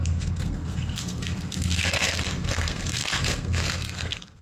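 Thin plastic wrappers of processed cheese slices crinkling and rustling as the slices are peeled out by hand, in irregular bursts that are loudest around the middle. A steady low hum runs underneath, and everything cuts off suddenly near the end.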